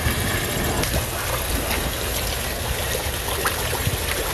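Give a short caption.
Water trickling steadily in a koi pond, with occasional small splashes from koi feeding at the surface.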